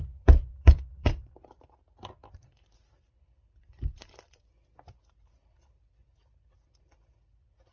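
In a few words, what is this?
slime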